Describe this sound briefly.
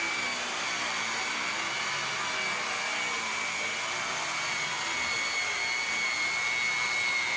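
Makita electric rotary polisher running with a buffing pad pressed against an aluminum truck grill: a steady high motor whine over a rushing hum.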